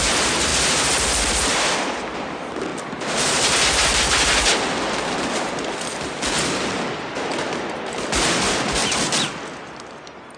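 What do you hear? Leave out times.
Heavy automatic rifle fire from several guns, long rapid bursts overlapping one another.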